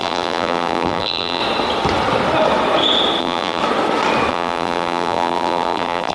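Badminton rally: four sharp racket strikes on the shuttlecock about two seconds apart, the last the loudest, with two short high squeaks of court shoes between the first and second hits.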